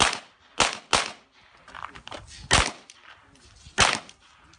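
Glock 34 9mm pistol firing six shots in rapid competition shooting: two quick pairs in the first second, then two single shots about a second and a half apart.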